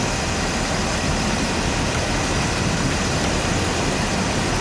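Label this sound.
vehicle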